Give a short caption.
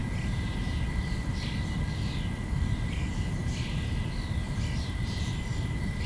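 Outdoor field ambience: wind rumbling on the microphone, with many short bird chirps and a steady thin high tone running underneath.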